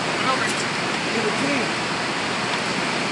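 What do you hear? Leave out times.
A steady rushing noise with faint voices beneath it.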